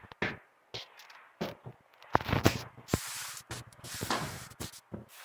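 Rubber floor squeegee pushed and pulled across a wet floor with detergent water, a run of uneven swishing, scraping strokes, with a few sharper knocks near the middle.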